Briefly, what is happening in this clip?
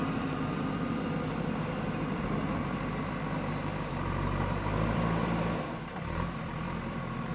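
JCB backhoe loader's diesel engine running steadily under working load as the machine drives and works its front bucket in loose soil. The sound dips briefly a few times.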